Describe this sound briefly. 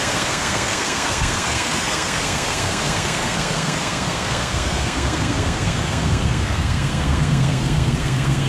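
Steady hiss of rushing, falling water from garden cascades.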